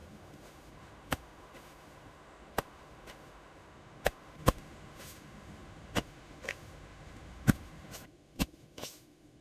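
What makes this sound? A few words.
hoe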